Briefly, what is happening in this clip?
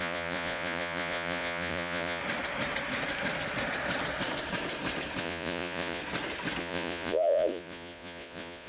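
Homemade coal-fired steam engine running, its exhaust chuffing in a quick, even beat over the hiss of steam escaping from a leaky boiler.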